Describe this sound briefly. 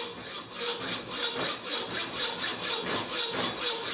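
Hacksaw cutting through a steel bolt clamped in a vise, with quick, even back-and-forth strokes of the blade rasping on the metal.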